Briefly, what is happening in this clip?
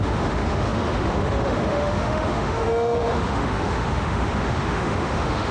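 Distant engine hum with a faint tone slowly rising in pitch, over a low wind rumble on the microphone.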